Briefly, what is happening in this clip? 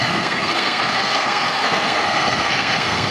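Boeing 747-400's four General Electric CF6 turbofan engines running at low thrust as the jumbo jet taxis and turns on the runway. They make a steady jet whine over a broad engine rumble.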